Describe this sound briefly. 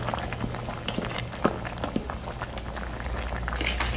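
A pot of curry with vegetables and green peas bubbling on the boil.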